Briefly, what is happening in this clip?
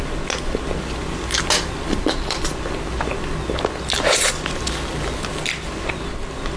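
Close-miked mouth sounds of someone eating soft cream cake: wet chewing and lip smacking, with scattered sharp smacks, over a steady low hum.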